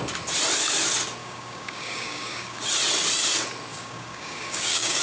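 LEGO Technic 8275 bulldozer's small electric motors and plastic gearing whirring in short bursts of about a second each, three times, as the remote-controlled toy is driven and turned on its tracks.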